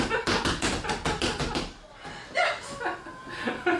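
A woman laughing and crying out while a man presses hard on her hip during a massage, with a quick run of about ten sharp taps in the first two seconds, then more voice sounds.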